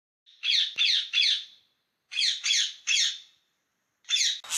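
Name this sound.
parakeet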